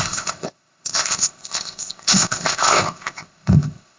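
Foil trading-card pack wrappers being torn open and crinkled by hand, in several short rustling bursts.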